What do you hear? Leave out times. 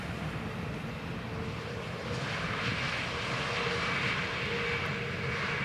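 Jet airliner on its landing approach passing by.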